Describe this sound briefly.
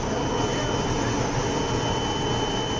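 GMS micromailer mailing machine running, its conveyor belts and rollers carrying printed sheets: a steady whirring machine noise with a thin, high whine held throughout.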